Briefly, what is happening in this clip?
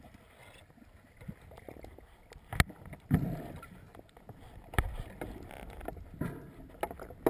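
Water sloshing and splashing around a waterproof action camera as it dips through the surface, in irregular bursts with knocks against the housing.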